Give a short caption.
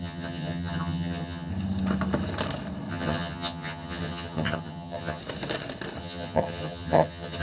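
Rummaging through a container of makeup: plastic compacts and cases clicking and knocking against each other, with rustling.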